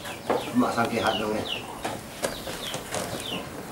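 Chickens clucking and peeping in the background: a scattered series of short, high, falling chirps.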